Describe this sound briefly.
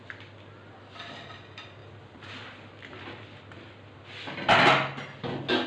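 Irregular clatter of metal kitchen utensils knocking against cookware, with scattered knocks.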